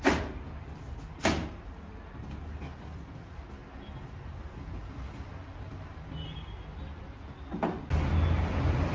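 Large kitchen knife chopping cabbage on a plastic cutting board: two sharp chops about a second apart, then quieter handling. Near the end a knock, followed by a louder low rumble.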